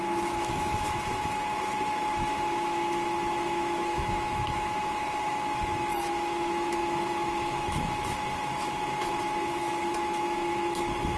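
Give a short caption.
Induction cooktop humming under a stainless steel frying pan.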